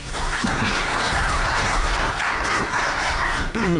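Audience applauding, many hands clapping in a steady patter that eases off near the end.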